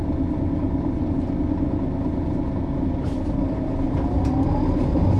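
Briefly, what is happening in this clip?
Diesel engine of a MAN Lion's City NÜ 273 city bus idling with a steady hum.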